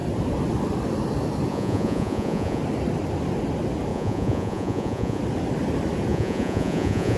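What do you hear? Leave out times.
Ocean surf breaking and washing up the beach, with wind buffeting the microphone.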